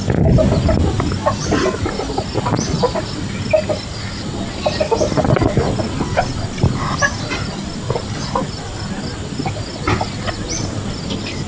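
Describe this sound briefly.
Chickens clucking in the background, over scattered knocks and scrapes of bricks and wet mud mortar being handled and smoothed by hand.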